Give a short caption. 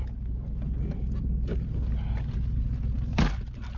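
A shoe kicking the inside of a car's door from the seat, sharp thuds.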